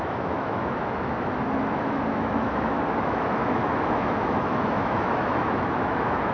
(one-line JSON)
{"title": "대한민국 서울특별시 서초구 우면동 산69-5 - Umyun-dong, Sun-am Bridge", "date": "2019-10-04 22:39:00", "description": "Umyun-dong, Sun-am Bridge\n우면동 선암교 밑", "latitude": "37.46", "longitude": "127.02", "altitude": "39", "timezone": "Asia/Seoul"}